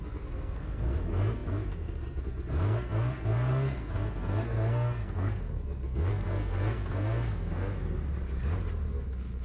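Gas-powered ice auger engine revving up and down as it drills a hole through lake ice.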